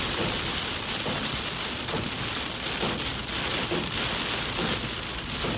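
Heavy rain drumming on a car's windshield and roof, heard from inside the moving car as a steady, dense hiss.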